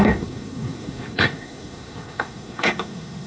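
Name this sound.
clicks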